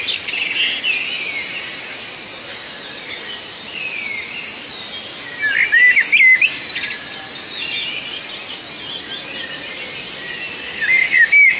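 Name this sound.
bird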